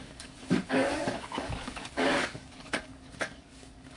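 Trading cards and plastic card holders being handled: a few sharp clicks and taps, the loudest about three-quarters of a second in, and two short scraping rustles about a second and a half apart.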